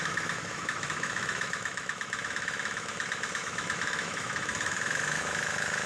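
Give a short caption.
Small General engine running steadily, belt-driving a Sanchin SC30 three-piston power sprayer pump that is drawing water from a bucket and spraying it out.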